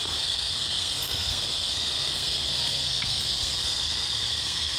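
Steady, high-pitched chorus of insects in bushland, with a low rumble underneath and a couple of faint clicks.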